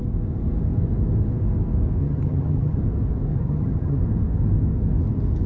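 Steady low rumble of a car heard from inside its cabin, with no sharp events.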